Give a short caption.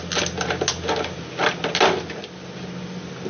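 Irregular hard clicks, taps and scraping of live mud crab shells being handled and worked with a red-handled tool over a plastic basin in a sink.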